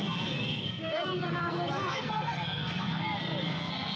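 Busy street crowd: many voices talking at once over the steady running of motorcycle engines.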